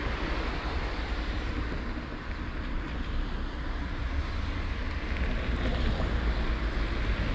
refrath, vürfelser kaule, bahnschranke - refrath, vürfelser kaule, bahnschranke, bahn 02
strassenverkehr mittags, schliessen der bahnschranken, abfahrt der bahn, öfnnen der bahnschranken, verkehr
soundmap nrw - social ambiences - sound in public spaces - in & outdoor nearfield recordings